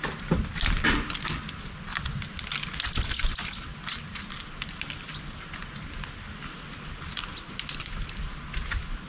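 Small birds pecking and tapping at a wooden bird feeder: irregular sharp clicks and knocks, with a quick run of high, sharp ticks about two and a half seconds in.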